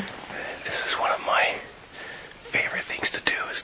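A man whispering close to the microphone in short phrases, with small sharp clicks between the words.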